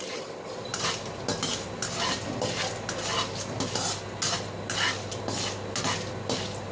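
Black plastic spatula scraping and stirring dried chillies around a stone-coated non-stick wok, in uneven strokes about twice a second. Under it is a faint sizzle of the chillies frying gently in a little oil on low heat to infuse it.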